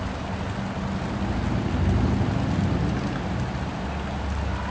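Tour boat's engine running with a steady low rumble, which swells about two seconds in.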